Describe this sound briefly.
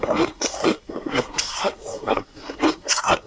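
A person biting and chewing crisp food close to the microphone.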